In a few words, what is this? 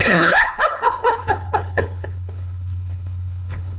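laughter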